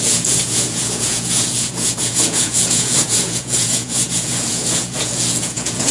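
Hands rubbing wet hair: a steady run of scratchy strokes, two to three a second, with a sharper, louder one near the end.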